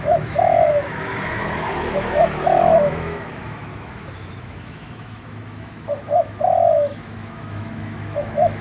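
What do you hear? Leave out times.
Spotted dove cooing.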